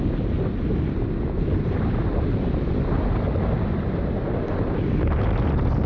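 Wind buffeting the microphone of a camera moving in a vehicle: a loud, steady rush of noise, heaviest in the low end.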